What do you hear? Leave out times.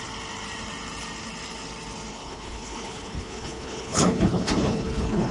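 Silage baler's machinery running with a steady hum.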